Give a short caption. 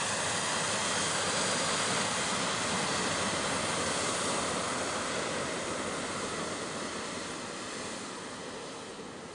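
Boeing 737-700's CFM56-7B jet engines at takeoff thrust as the airliner rolls down the runway: a loud, steady jet noise with a strong high hiss.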